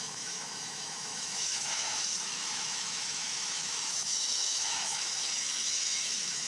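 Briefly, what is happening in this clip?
Steam-cleaner wand blasting steam onto a tractor's greasy engine and chassis to degrease it: a loud, steady hiss of steam with small rises and falls as the jet is moved.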